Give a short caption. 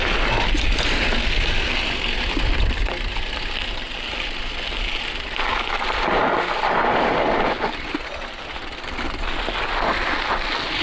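Mountain bike tyres crunching steadily over a dry dirt and gravel trail, with scattered clicks and rattles as the bike rolls over small rocks.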